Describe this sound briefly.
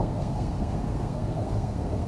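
Jeep Renegade with its 1.0-litre three-cylinder turbo petrol engine driving off over a leaf-strewn forest track. There is a low engine rumble.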